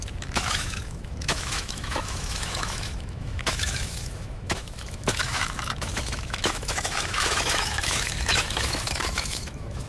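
River ice being chopped and broken out into chunks: irregular sharp cracks and knocks, with crunching and clinking of ice pieces.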